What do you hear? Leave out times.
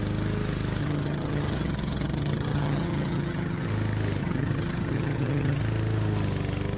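Honda walk-behind lawn mower running in tall grass, its engine note repeatedly dipping and recovering as the blade takes on thick grass.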